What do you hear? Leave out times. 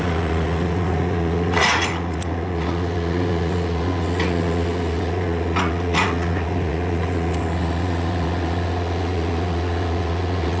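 Komatsu PC45MR mini excavator's diesel engine running steadily under load as it digs and loads soil.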